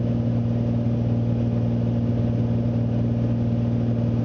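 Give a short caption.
Beechcraft A36 Bonanza's six-cylinder piston engine and propeller droning steadily in flight, heard inside the cabin as a constant low hum that does not change in pitch.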